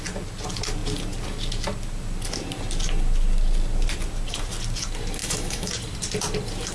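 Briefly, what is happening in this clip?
Gloved hands wrapping PTFE teflon tape around the thread of a small plastic fitting: scattered light clicks, taps and rustles.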